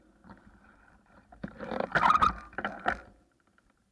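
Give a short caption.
Handling noise on a bike-mounted action camera.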